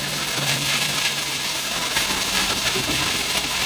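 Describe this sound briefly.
Man-made waterfall pouring down a stepped rock face: a steady rushing of falling water.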